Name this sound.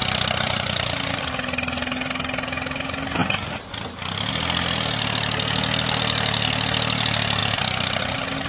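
tractor engine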